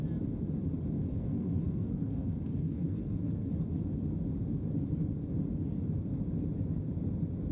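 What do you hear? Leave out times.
Boeing 737-700's CFM56-7 turbofan engines at takeoff thrust, heard inside the cabin: a loud, steady noise weighted to the low end, running through the takeoff roll and into the climb after liftoff.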